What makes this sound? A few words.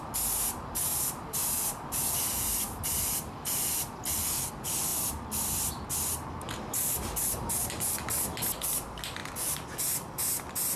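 spray can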